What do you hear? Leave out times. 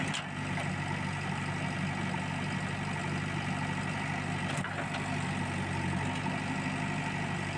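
JCB backhoe loader's diesel engine running steadily while its backhoe digs out a muddy drain, with a steady high whine over the engine and a few sharp knocks at irregular intervals.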